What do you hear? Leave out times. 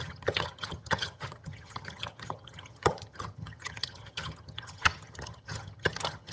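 Hands squeezing and kneading clear pink slime full of small beads.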